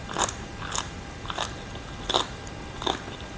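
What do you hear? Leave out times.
A person biting and chewing crisp raw green vegetable stems.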